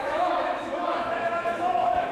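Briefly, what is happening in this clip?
Echoing gym sounds of live basketball play: players and spectators calling out and shouting, with a basketball being dribbled and occasional knocks on the hardwood floor.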